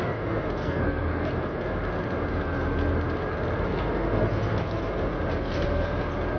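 Steady drone of a moving city bus heard from inside: low engine hum and road noise, with a faint high whine held throughout.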